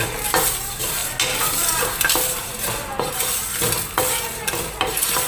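Wooden spatula stirring whole spices roasting in a nonstick pan: seeds scraping and rattling across the pan surface, with several sharp taps of the spatula.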